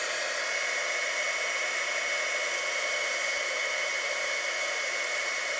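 Handheld embossing heat tool running steadily, its fan noise carrying a constant high whine, as it blows hot air onto a salt, flour and water paste to dry it and make it puff up.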